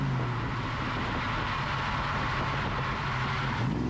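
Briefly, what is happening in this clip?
LS1 V8 in a 1967 Chevelle on the road.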